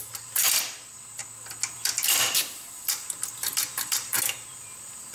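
Clicks and clunks of metal parts inside a John Deere 4430 Quad Range transmission as its shift forks, collars and gears are moved by hand through the ranges. There are scattered sharp clicks, with two louder clunks about a second and nearly two and a half seconds in.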